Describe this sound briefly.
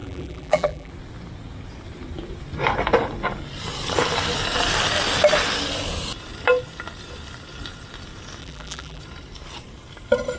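Clinks and knocks of a metal knife and a tin can.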